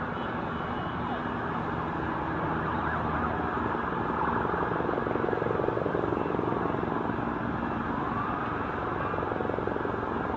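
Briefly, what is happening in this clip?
Several emergency-vehicle sirens wailing at once, their pitches rising and falling and overlapping, over a steady wash of city traffic noise.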